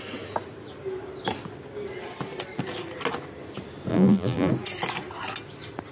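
Small birds chirping repeatedly in the background, with scattered light clicks and clinks of a small steel pot and spoon, and a louder knock about three and a half seconds in.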